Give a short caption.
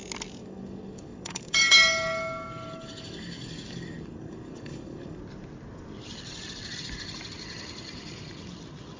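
Fishing rod and spinning reel being handled.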